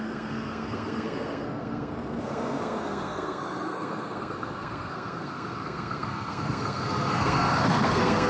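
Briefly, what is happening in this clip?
Passenger train on the Northeast Corridor approaching and passing at speed.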